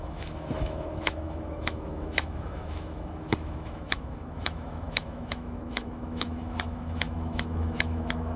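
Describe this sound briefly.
Golf ball being bounced repeatedly on the face of an iron.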